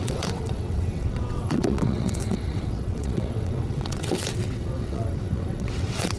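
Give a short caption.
Shrink-wrapped vinyl record sleeves clacking against each other as a hand flips through a record bin.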